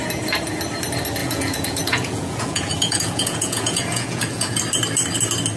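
Metal spoon stirring in a ceramic mug of hot water, clinking against the mug in quick succession through the second half, after a few scattered clinks as the mugs are handled.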